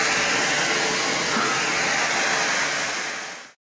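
FM static from a Sangean portable radio's speaker: the steady hiss of an empty FM channel with no station received. It fades out and stops a little before the end.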